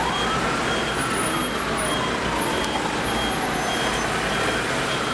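City street traffic noise with an emergency-vehicle siren wailing: its pitch sweeps up just after the start, then falls slowly over about four seconds.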